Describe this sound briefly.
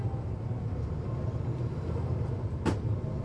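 Cummins ISL9 diesel engine of a 2009 NABI 416 transit bus, heard on board while the bus is under way: a steady low drone whose pitch rises and falls as it pulls through the gears of its ZF automatic transmission.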